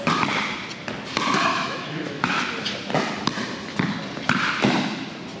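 Pickleball rally: paddles hitting the hard plastic ball, a string of sharp pops about once every half second to a second, over background voices.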